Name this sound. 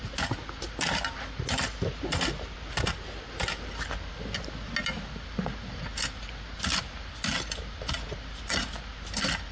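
hoe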